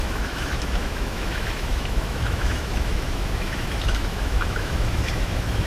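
Kayak paddle strokes: the blades dip and splash in calm water and drip between strokes, alternating sides, over a steady low rumble.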